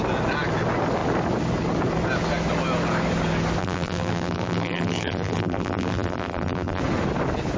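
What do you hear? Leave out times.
Motorboat engine running steadily at speed, a low drone under heavy wind buffeting on an unshielded microphone and the rush of water past the hull.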